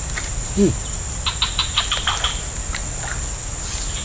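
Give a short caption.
Steady high-pitched insect drone from the surrounding vegetation.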